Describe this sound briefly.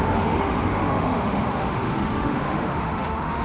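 Road traffic: a car passes close by.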